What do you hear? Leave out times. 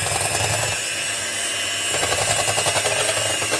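Electric hand mixer running steadily with a constant whine, its beaters whisking coconut whipping cream in a stainless steel bowl.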